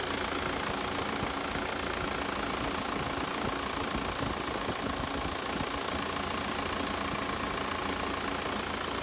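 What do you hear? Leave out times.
VW 1.9 TDI (AFN) four-cylinder turbodiesel idling steadily with the usual diesel clatter.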